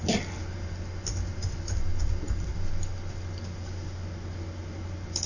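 Scattered light clicks of a computer keyboard and mouse being operated: one near the start, a run of several between about a half and two and a half seconds in, and a quick pair near the end, over a low steady hum.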